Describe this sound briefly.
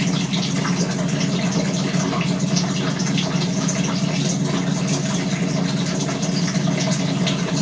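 Steady whir of an electric box fan running, with faint scattered clicks from small plastic shock parts being handled.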